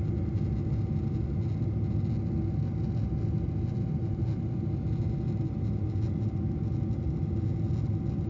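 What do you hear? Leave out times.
Steady cabin drone of an Airbus A350-900 airliner in flight.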